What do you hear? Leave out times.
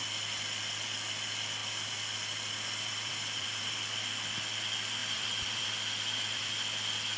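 Countertop blender motor starting suddenly after a few light clicks and knocks.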